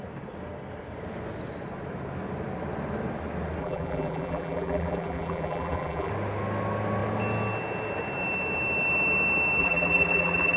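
Car cabin noise from the engine and tyres while driving, growing louder as the car picks up speed. About seven and a half seconds in, the tracker's buzzer starts a steady high-pitched tone: the alarm that the car has exceeded the set speed limit.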